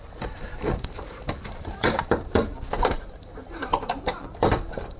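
Plastic AT power-supply connectors being handled and pushed onto a 286 motherboard's power header: a scattered series of clicks and knocks, the loudest about two, two and a half and four and a half seconds in.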